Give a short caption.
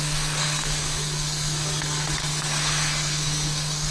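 A steady low hum over faint water and wind noise.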